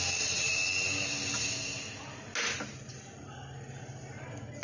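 A plate set down on the tiled countertop with one sharp clack about halfway through, then a lighter tap near the end, with soft handling noise in between.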